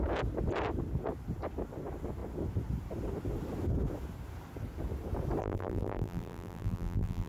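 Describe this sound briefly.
Wind buffeting a phone's microphone, a low rumbling noise that surges in irregular gusts.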